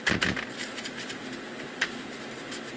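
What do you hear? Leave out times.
Hands patting a small piece of concha sugar-paste topping flat and pressing it onto a dough ball on a metal sheet pan: scattered soft slaps and taps.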